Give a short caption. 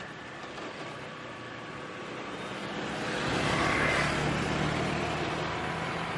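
Road traffic crossing a railway level crossing.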